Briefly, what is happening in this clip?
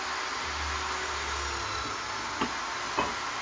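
Vonder corded electric drill, mounted in a drill press stand, running continuously with a steady motor whine.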